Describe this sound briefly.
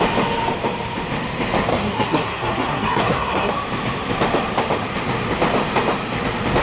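EMU3000 electric multiple unit pulling out and accelerating past: the whine of its traction motors rises steadily in pitch while the wheels click over the rail joints, getting louder as it gathers speed.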